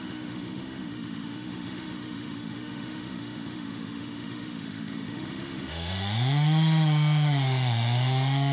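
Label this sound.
chainsaw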